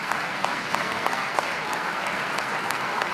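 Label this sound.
applause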